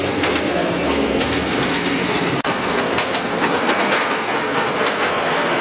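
Steel roller coaster train running on its track: a steady rumble with rapid clattering, broken by a momentary dropout about two seconds in.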